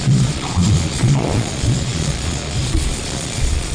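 A cello playing a line of short, low notes, about three a second, growing quieter.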